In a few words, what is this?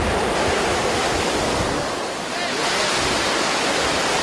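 ocean waves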